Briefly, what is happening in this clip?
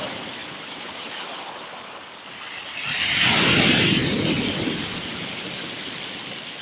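Sea waves breaking on a pebble beach.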